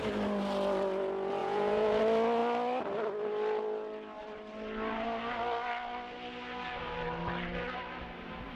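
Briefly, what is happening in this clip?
Hill-climb racing cars driving hard up the course, engines revving high and dropping repeatedly through gear changes.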